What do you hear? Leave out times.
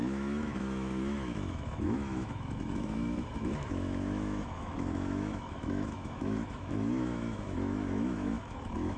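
Husqvarna TE300i 300 cc two-stroke dirt bike engine running under load on a trail ride.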